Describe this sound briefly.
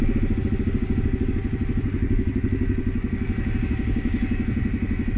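ATV engine running under way on a dirt trail, heard from the rider's seat.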